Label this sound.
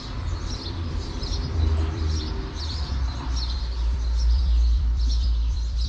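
bird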